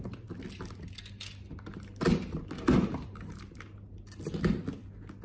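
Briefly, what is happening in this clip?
A cardboard box being cut open with a utility knife and handled: irregular scrapes, knocks and cardboard rustles.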